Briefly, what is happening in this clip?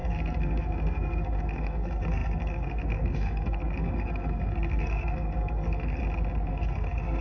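Diesel locomotive of an Alaska Railroad train running at speed: a steady engine drone and low track rumble.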